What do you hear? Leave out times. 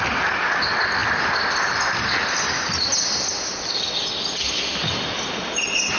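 Basketball being played in a gym: sneakers squeaking on the court in short high chirps and the ball bouncing, with echo from the hall.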